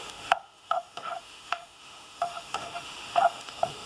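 Diced zucchini and egg whites sizzling in olive oil in a nonstick frying pan, a steady hiss broken by a run of sharp clicks and taps.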